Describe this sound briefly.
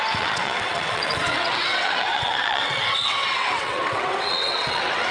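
Indoor volleyball game sound in a large sports hall: players and spectators calling and chattering throughout, with a few sharp smacks of the ball being hit.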